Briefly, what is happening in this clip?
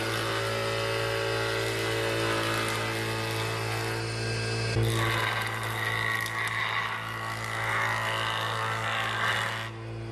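Electric jointer running, its motor humming steadily while boards are fed across the cutter head; the cutting noise changes a few times.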